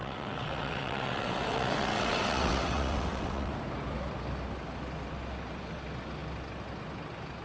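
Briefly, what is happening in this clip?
City intersection traffic.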